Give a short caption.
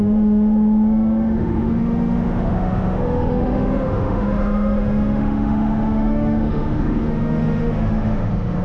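BMW E36-based Spec3 race car's straight-six engine heard from inside the stripped cockpit at racing speed.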